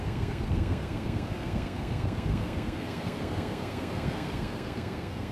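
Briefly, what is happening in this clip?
Rough surf breaking on the shore in high wind, a steady wash of waves with strong wind buffeting the microphone.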